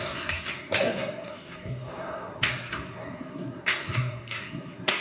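Caulking gun being pumped: about four sharp clicks of its trigger and ratchet rod, roughly a second apart, with a few dull thuds between them.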